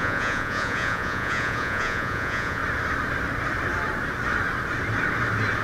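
A large flock of birds calling all at once: a steady, dense chorus of many overlapping calls with no single voice standing out.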